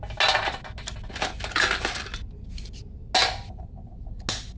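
Dry cinnamon sticks being snapped by hand, with pieces dropping onto a metal plate: a few sharp cracks and clinks, about four, with dry scratchy rustling between them.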